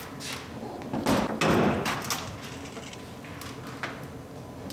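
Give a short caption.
BAKFlip hard folding tonneau cover being folded up on a pickup bed, its hinged panels knocking and clunking against each other. There are several sharp knocks.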